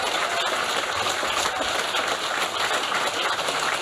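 Audience applauding: dense, steady clapping from a seated crowd.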